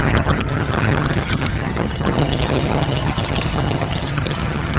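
Wind noise on the microphone over a motorcycle riding along a wet dirt road in the rain, with many scattered sharp ticks through it.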